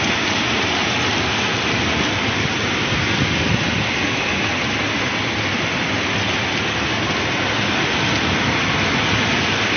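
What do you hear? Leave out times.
Heavy rain falling steadily on flooded pavement, with water gushing and splashing close by.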